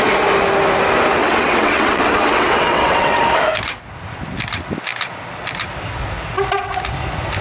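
Electric passenger multiple unit passing close by, a steady wheel-on-rail rumble with faint squealing tones, which cuts off sharply about four seconds in. After that, quieter background with a handful of short, sharp clicks and one brief tone.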